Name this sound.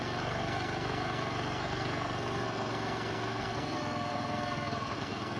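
motorcycle engine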